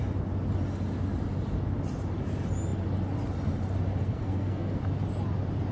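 Steady low urban background rumble, like distant city traffic, with a constant low hum underneath.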